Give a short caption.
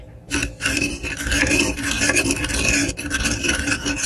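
Wooden spoon stirring granulated sugar and water in a saucepan.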